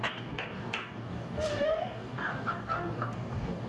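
Three sharp smacks in the first second, then a person imitating a fowl with a run of short, wavering squawking calls.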